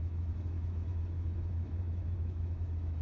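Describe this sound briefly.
A vehicle's engine and road noise drone steadily as it drives.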